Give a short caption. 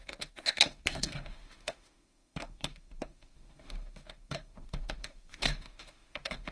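Irregular small clicks and taps of hands working the 1971 Nintendo Ultra Scope toy periscope's metal and plastic mechanism while its spring is being wound up to put tension into it.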